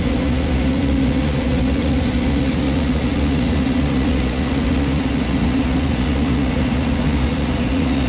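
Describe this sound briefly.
Taiwan Railways E1000-series push-pull electric express train moving past: a steady low rumble of wheels and running gear under a constant electric whine.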